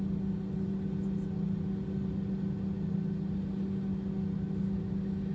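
Steady cabin hum inside an Airbus A320-214 taxiing after landing, its CFM56 engines running at low power: a strong low hum with a few fainter steady whines above it.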